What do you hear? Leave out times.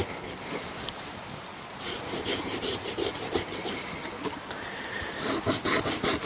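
Kitchen knife sawing and scoring slits into pieces of raw beaver tail on a plastic cutting board: a run of irregular rasping, scraping strokes as the blade drags through the scale-patterned skin.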